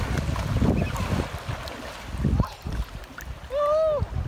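Shallow river water lapping and splashing right at a phone held at the surface, with a rumble of wind on the microphone. About four seconds in, a voice calls out once, rising then falling in pitch.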